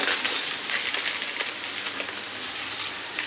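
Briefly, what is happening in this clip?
Shark upright vacuum running on a shag rug, with small bits of debris rattling and crunching as they are sucked up the nozzle, louder in several bursts.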